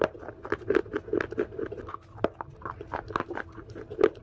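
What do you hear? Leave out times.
Shale bars being bitten and chewed: dense, crackling crunches as the brittle grey rock breaks between the teeth.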